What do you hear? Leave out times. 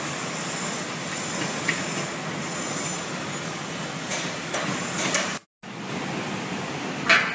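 Steady wind and road noise from riding a bicycle through city traffic.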